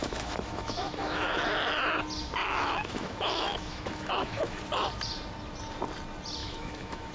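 A fledgling leucistic carrion crow giving a series of harsh, noisy calls, about five in the middle few seconds, beak gaping. A few short sharp clicks come near the start and the end.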